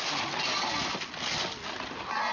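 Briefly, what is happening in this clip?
Crinkling and rustling handling noise with scattered light knocks, from parts of a new sheet-metal smoker grill and their packing being unpacked and handled.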